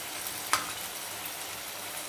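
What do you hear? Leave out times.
Chicken and potatoes cooking in a clay pot over a gas burner.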